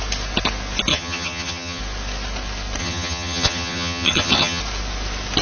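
Computer keyboard and mouse clicks, in short clusters of two to four, as numbers are typed into spreadsheet cells.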